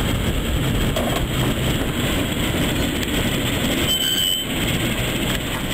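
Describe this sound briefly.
Diesel shunting locomotive running as it moves slowly past at close range: a loud, steady engine rumble.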